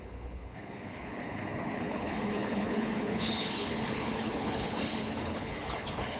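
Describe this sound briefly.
Train cars rolling past on the rails, wheels clattering steadily.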